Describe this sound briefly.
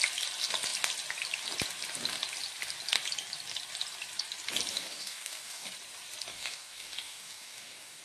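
Cubed potato and kohlrabi sizzling and crackling in hot oil in a metal kadhai.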